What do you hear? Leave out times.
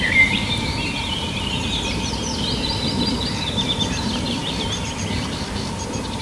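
Songbirds singing, several chirping and trilling calls overlapping in clusters, over a steady low background rumble.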